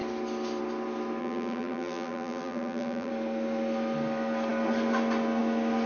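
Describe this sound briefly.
Bowed metal percussion: a bow drawn across the metal sustains a steady drone of several held, unrelated ringing tones.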